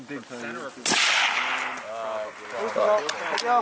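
A single bolt-action sniper rifle shot about a second in: a sharp crack with an echo that dies away over about a second. Near the end come sharp metallic clicks as the bolt is worked to chamber the next round.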